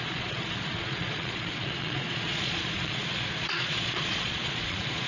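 Semolina batter sizzling steadily on a hot iron tawa, with one sharp click about two-thirds of the way through.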